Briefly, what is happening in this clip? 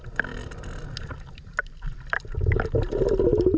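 Underwater gurgling and churning picked up by a submerged camera.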